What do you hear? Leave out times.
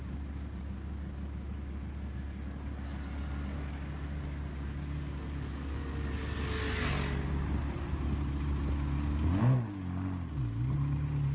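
Ferrari 360 Modena's V8 running at low revs as the car rolls slowly past.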